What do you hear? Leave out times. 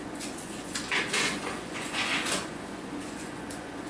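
Scattered light clicks and clatter of kitchen utensils and dishes being handled.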